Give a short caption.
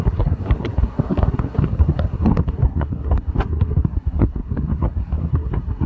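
Heavy wind buffeting and crackling on the microphone of a camera filming from a moving car, with road rumble underneath.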